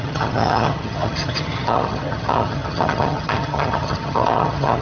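Small 3D-printed plastic tray parts being handled, giving a few separate light clicks and knocks of hard plastic against plastic, over a steady low hum.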